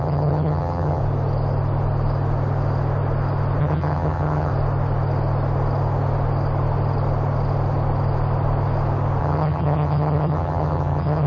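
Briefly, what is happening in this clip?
A steady low hum under a constant, even hiss that does not change.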